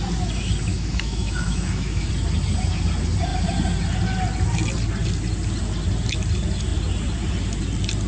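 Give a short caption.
Outdoor background ambience: a steady low rumble with a thin, steady high whine, a few faint short chirps and scattered faint ticks.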